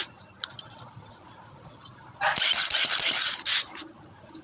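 Toyota Vios NCP93 starter motor bench-tested with a jumper wire. About two and a half seconds in comes a burst of sharp snapping clicks and crackle, lasting just over a second, as the wire is touched to the solenoid terminal.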